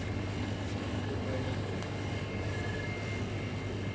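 Steady low hum and hiss of a shop's refrigerated produce display cases running.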